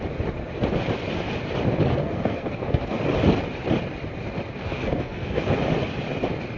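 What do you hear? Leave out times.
Wind buffeting the microphone of a camera on a moving road bicycle, mixed with tyre and road noise from riding on asphalt, swelling and falling unevenly.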